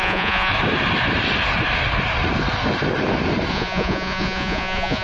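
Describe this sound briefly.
An ATR 72-600 turboprop's engines and propellers drone on the runway with a steady, many-toned hum. This gives way to an Embraer E175 twin-jet taking off.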